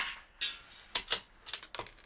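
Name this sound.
rifle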